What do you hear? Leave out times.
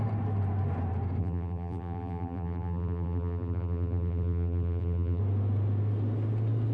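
Turbocharged 2002 Hyundai Tiburon 2.0-litre four-cylinder engine, heard from inside the cabin under track driving. Its pitch jumps and drops several times with throttle and gear changes.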